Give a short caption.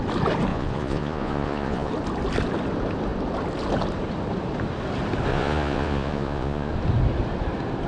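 Shallow seawater sloshing and splashing right at the microphone, with irregular small splashes throughout.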